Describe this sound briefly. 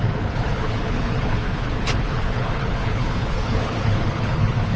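John Deere 6155R's six-cylinder diesel engine running steadily under load while pulling a plough, heard from inside the tractor cab.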